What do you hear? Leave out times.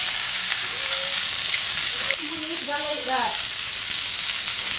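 Food sizzling and frying in a pan over a wood fire while it is stirred: a steady hiss, with short pitched sounds scattered over it.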